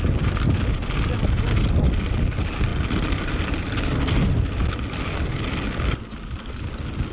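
Mountain bike rolling fast down a gravel road, its tyres crunching over loose gravel and the frame rattling, with wind buffeting the action-camera microphone. The noise drops suddenly a little after five and a half seconds in.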